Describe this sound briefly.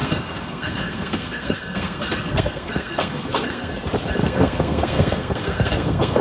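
Union Pacific diesel freight locomotives rumbling past.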